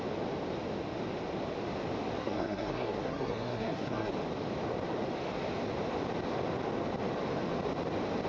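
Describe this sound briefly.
Steady wind rush on the microphone of a Suzuki GSX650F motorcycle at road speed, with the bike's inline-four engine running underneath.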